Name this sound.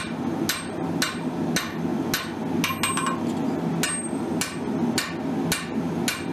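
hammer on anvil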